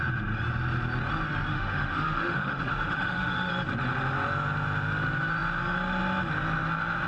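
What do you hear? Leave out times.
Rally car engine heard from inside the cockpit at stage pace, revving up and dropping back again and again as the driver changes gear, over steady road and cabin noise.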